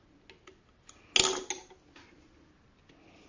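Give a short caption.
Scattered metallic clicks and clinks from hands and tools working on a Textima Altin industrial sewing machine's needle and hook area.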